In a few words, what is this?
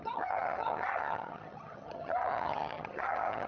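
dog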